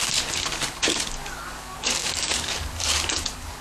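White homemade slime with foam cubes mixed in, stretched and squished in the hands close to the microphone: soft crackling and squishing in several short bursts.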